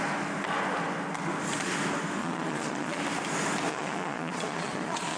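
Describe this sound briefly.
Ice hockey skate blades scraping and carving on rink ice, with scattered sharp clacks of sticks and puck, over a steady low hum.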